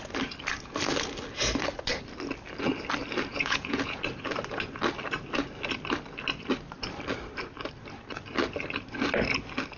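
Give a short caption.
Crispy breaded fried chicken being bitten and chewed: many sharp crunches of the coating, with chewing between.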